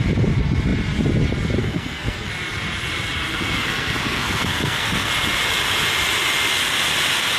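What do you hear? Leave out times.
JetCat P20SX miniature kerosene turbine in a small foam model jet in flight: a steady high whine over a jet hiss, swelling gently as the plane passes.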